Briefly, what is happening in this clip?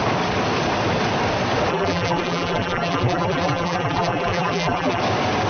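Ore-processing plant machinery running, crusher, screens and belt conveyors, as a steady, unbroken mechanical clatter and rumble with a faint steady whine.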